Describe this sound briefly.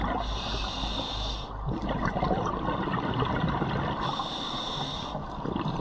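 Scuba regulator breathing underwater.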